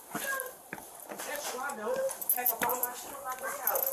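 A dog whimpering and yipping in short, high calls, with one sharp rising whine about a second in, among indistinct voices.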